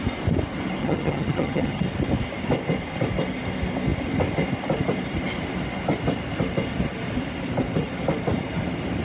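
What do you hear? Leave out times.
Electric trains passing at speed.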